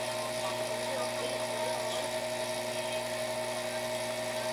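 A small electric motor in a kitchen appliance runs with a steady, even-pitched whine. It does not change speed.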